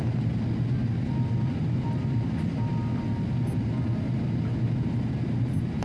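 Steady low rumble of jet airliner cabin noise, engines and airflow heard from a window seat, on the descent toward landing.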